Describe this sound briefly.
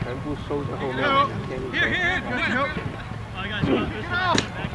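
Players calling and shouting at a distance across a soccer field, in short bursts.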